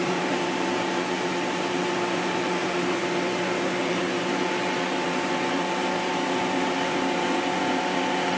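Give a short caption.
Powered-up Mori Seiki NVX5100 CNC vertical machining center standing idle, its cabinet cooling fans and auxiliary units giving a steady whir with several steady hum tones.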